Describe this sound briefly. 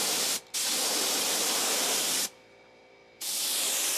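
Air-fed gravity-cup paint spray gun spraying in steady hisses as the trigger is pulled and released.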